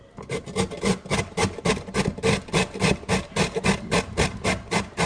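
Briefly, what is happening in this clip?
A knife cutting potatoes on a wooden chopping board in quick irregular runs of strokes.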